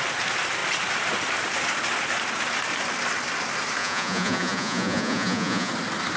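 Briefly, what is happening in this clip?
Steady rain falling during a thunderstorm, an even hiss throughout.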